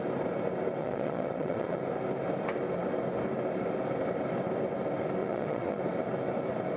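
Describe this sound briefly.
Propane gas forge's venturi burner running, a steady, unbroken rushing noise.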